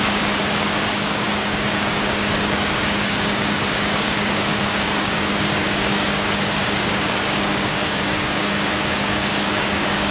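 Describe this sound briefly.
Light aircraft's engine and propeller running steadily in cruise, a constant hum under a loud, even rush of air.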